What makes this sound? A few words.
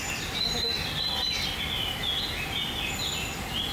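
songbird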